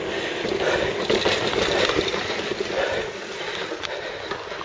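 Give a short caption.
Mountain bike rolling down a dirt trail: tyres running over the packed dirt and wind rushing across the camera microphone, in uneven swells.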